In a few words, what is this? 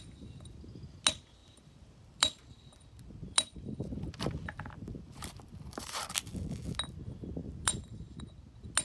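hammer and chisel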